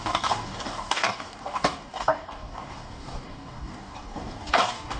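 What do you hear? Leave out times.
Steel plate armour clanking and being struck in armoured sparring.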